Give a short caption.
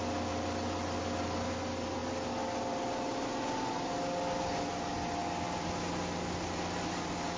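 1973 Caravelle deep-V fishing boat's engine running steadily under way, heard from inside the wheelhouse cabin over the wash of water on the hull. The engine note shifts pitch slightly a few times.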